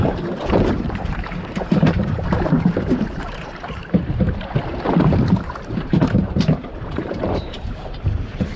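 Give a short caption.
Small waves slapping and lapping against the hull of a drifting boat, in irregular surges, with wind buffeting the microphone.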